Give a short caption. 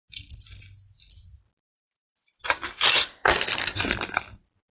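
Chunky gold-tone costume-jewelry bracelet clinking and clicking as it is handled, in several short clusters of small metallic clicks.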